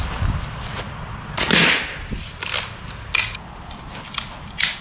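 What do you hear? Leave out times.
Daisy Red Ryder lever-action BB gun being shot at balloons.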